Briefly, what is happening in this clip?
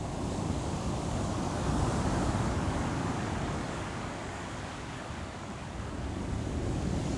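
Storm at sea.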